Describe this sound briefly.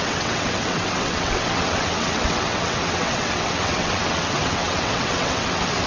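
Heavy rain falling steadily on the trees and the street, a dense, even hiss.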